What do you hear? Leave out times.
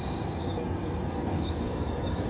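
Trenord double-deck passenger train rolling along the platform: a steady rumble of wheels and running gear with thin whining tones.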